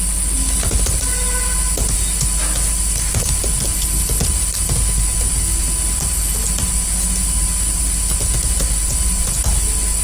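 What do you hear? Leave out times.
Computer keyboard being typed on in irregular, unhurried keystrokes, a few of them sharper, over a steady background hum and hiss.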